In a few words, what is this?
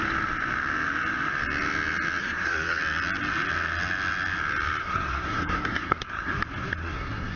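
dirt bike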